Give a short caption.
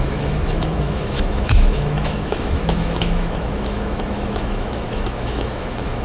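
Stack of trading cards being shuffled and flipped through in the hands: faint light ticks and clicks of card edges sliding over one another.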